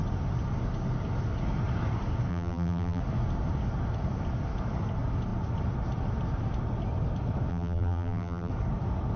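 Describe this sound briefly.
BMW 535d's 3.0-litre twin-turbo straight-six diesel with a straight-piped exhaust, heard from inside the cabin while cruising at a steady speed. It makes a steady low rumble mixed with road noise, with no revving up or down.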